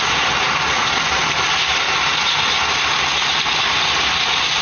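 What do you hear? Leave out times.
Electric train running at high speed, heard from the driver's cab: a steady rushing noise with no breaks.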